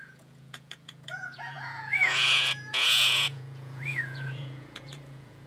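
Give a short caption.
Common myna giving loud, harsh, rasping screeches in several bursts, interspersed with short whistled notes and clicks: the frightened alarm calling of a caged myna.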